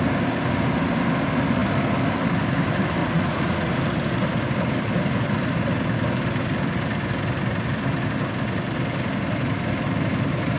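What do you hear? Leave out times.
New Holland combine harvester running steadily while cutting and threshing rapeseed.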